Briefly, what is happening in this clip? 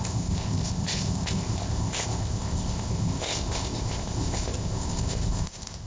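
Outdoor handheld-camera sound: a steady low rumble of wind on the microphone, with scattered sharp clicks and a few louder knocks.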